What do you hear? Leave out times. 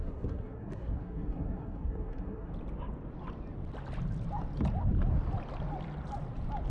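Sea kayak being paddled: water splashing and sloshing with the paddle strokes, under a steady low rumble of wind on the microphone.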